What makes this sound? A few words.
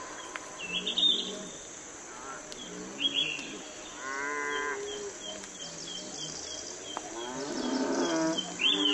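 cow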